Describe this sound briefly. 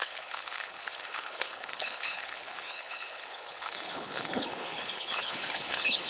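Songbirds singing in woodland.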